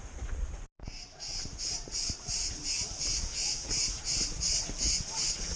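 An insect chirping in a steady pulsing rhythm, about three high chirps a second, starting about a second in.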